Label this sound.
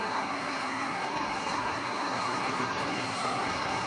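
bus engine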